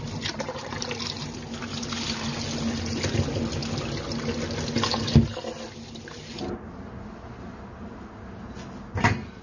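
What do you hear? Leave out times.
Tap water running into a steel pot while rice is rubbed and rinsed in it by hand, with a knock against the pot.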